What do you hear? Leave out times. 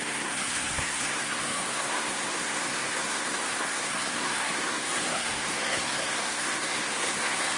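A shallow, rocky mountain stream flowing over stones and small riffles, a steady, even rush of water.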